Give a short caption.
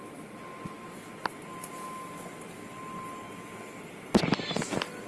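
Automatic tunnel car wash running: a steady hiss of water spray and machinery with a faint steady whine.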